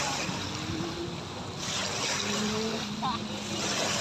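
Small waves washing onto the bay shore, with two stronger surges about two seconds apart. Faint voices are in the background.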